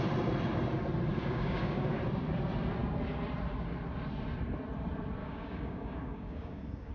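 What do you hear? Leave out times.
Boeing 737 jet airliner climbing out after takeoff and passing overhead.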